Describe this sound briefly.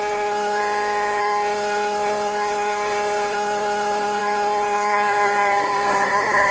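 Steady, high buzzing whine of a radio-controlled model helicopter's motor, heard from on board the helicopter carrying the camera.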